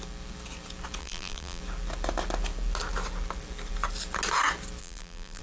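Masking tape being handled and pressed down by hand: faint scratchy rustling and small clicks, with a louder rasp about four seconds in.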